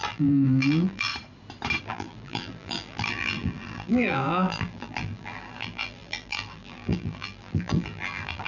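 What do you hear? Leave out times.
Metal spoon clicking and scraping against a bowl while eating, many short clinks in a row.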